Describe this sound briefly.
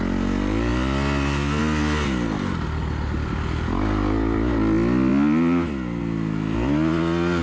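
A motor vehicle engine running.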